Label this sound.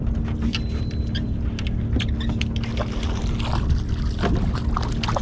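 boat engine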